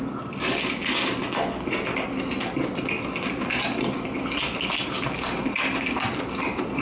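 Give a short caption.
A mouthful of crispy battered lemon chicken being chewed and crunched, with irregular crackles and small clicks throughout.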